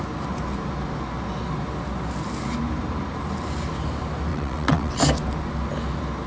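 Light handling noises: a few short clicks, a pair close together near the end, and brief scratchy rustles, over a steady low hum.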